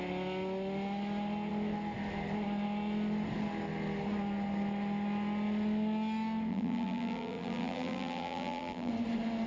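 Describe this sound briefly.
Turbocharged 2.3-litre five-cylinder engine of a 1981 Audi Urquattro race car at full racing speed, heard from inside the cockpit, its pitch climbing, holding and dropping through the gears.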